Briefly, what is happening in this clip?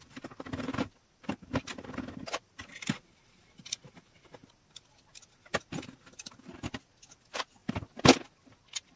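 Irregular clicks, knocks and light rattles of small metal parts being handled and fitted together on a table: rotary engraver roller brackets, black aluminium extrusion, screws and hex keys. A few louder knocks are scattered through.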